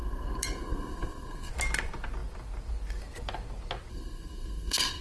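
Ratcheting MC4 crimping pliers closing on a wire ferrule, a series of sharp separate clicks, with the loudest single click near the end.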